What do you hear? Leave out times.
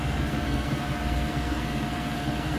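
Steady hum of an electric fan running, with a few light clicks and clinks as small engine parts of the carburetor linkage are handled.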